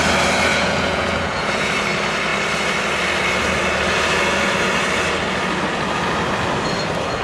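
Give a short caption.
John Deere tractor's diesel engine running steadily under load, pulling a reversible plough through the soil.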